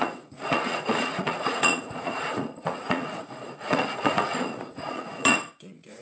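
Two upside-down ceramic bowls slid and shuffled around on a wooden tabletop, scraping steadily with a few sharp knocks and clinks. The sound dies away about five and a half seconds in.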